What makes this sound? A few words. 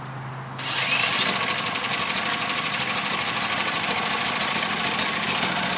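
generator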